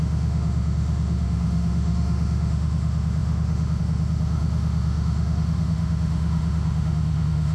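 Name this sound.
vehicle engine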